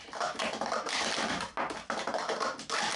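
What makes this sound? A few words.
stacking cups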